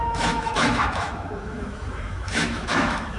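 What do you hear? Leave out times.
Kitchen knife chopping garlic chives on a wooden cutting board: about ten short, sharp knocks of the blade hitting the board at uneven intervals, several of them in quick pairs.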